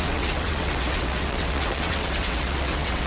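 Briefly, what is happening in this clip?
Nylon flat brush dabbing and stroking acrylic paint onto canvas: a faint run of quick, light scratchy ticks.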